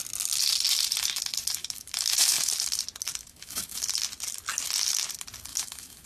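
Utility knife blade cutting and scraping through a dry, crumbly bar of soap: crisp crunching with soap chips breaking off, in a series of strokes with short pauses between them.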